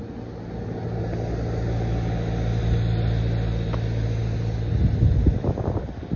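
A road vehicle's engine running close by with a steady low hum that swells to a peak in the middle. About five seconds in the hum stops and gives way to irregular low rumbling.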